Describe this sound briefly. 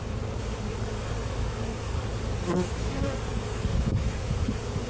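Honeybees humming steadily from an open hive, with a few sharp clicks and knocks.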